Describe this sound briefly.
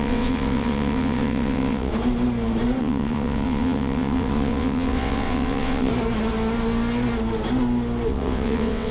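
Peugeot 208 R2 rally car's four-cylinder engine heard from inside the cabin, running hard at high revs. Its pitch drops briefly a few times at gear changes and lifts.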